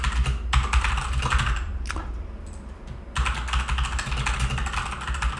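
Rapid typing on a computer keyboard, in two bursts with a pause of about a second and a half in the middle.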